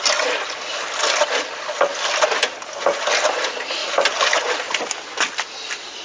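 Front forks of a Yamaha YBR125 being pumped up and down to reseat the fork seals: a rushing noise that rises and falls with each stroke, broken by several sharp clicks.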